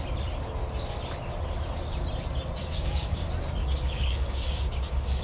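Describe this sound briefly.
Many small aviary birds, budgerigars and finches, chirping and twittering in short quick calls.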